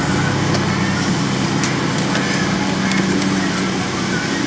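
Lawnmower engine running steadily, a low even hum. A few faint light clicks sound over it.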